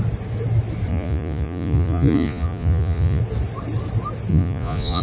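A cricket chirping: one high note repeated in fast, even pulses, over a steady low hum. A short hiss comes in near the end.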